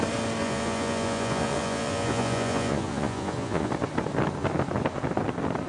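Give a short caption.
Caterham 310R's 1.6-litre four-cylinder engine heard onboard at speed on a race lap, with wind and tyre noise.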